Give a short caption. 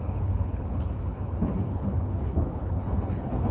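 Running sound of a JR East E131-series electric train: a steady rumble from wheels on the rails with scattered clicks and knocks from rail joints, and a faint high whine from the Hitachi SiC VVVF inverter and traction motors.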